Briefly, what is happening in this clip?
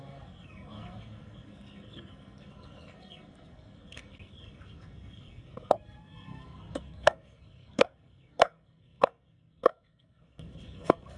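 Cleaver chopping through pumpkin onto a wooden chopping board.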